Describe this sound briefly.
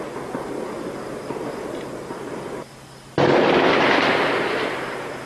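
A steady low noise.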